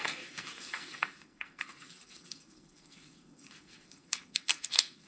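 State Bicycles All-Road helmet being put on and adjusted: a brief scraping rustle as it slides over the head, then scattered small clicks and taps of the chin-strap buckle and straps, a few sharper clicks near the end.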